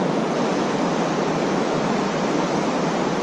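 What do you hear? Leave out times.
Steady rush of a fast, shallow creek flowing over its stony riffles.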